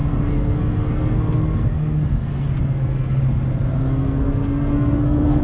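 2019 Mazda MX-5 Miata RF's 2.0-litre inline-four pulling under throttle, heard from inside the cabin over a steady rushing noise: its note climbs gently, settles lower about one and a half seconds in, and climbs again from about three and a half seconds in.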